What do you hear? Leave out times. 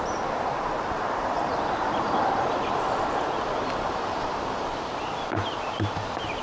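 Outdoor ambience: a steady noise like wind.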